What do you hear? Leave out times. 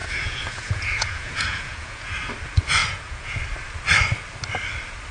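A rock climber's heavy, effortful breathing close to the microphone: a run of short, sharp breaths in and out while pulling on holds.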